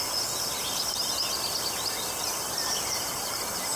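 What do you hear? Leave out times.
Dawn chorus of many small songbirds, a dense scatter of short chirps and trills over a steady background hiss.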